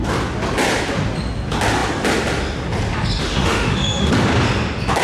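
Squash rally: a series of sharp hits of the ball off the rackets and walls, roughly one a second, the loudest about four and a half seconds in, with short high squeaks of shoes on the wooden court floor between them.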